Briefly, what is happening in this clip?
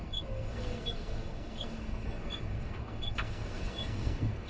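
John Deere tractor driving on the road, heard from inside the cab: a steady low engine and drivetrain rumble.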